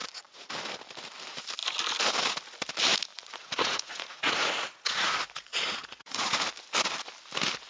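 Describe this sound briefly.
Footsteps crunching through crusted snow, with dry twigs and branches cracking underfoot, at an unhurried walking pace.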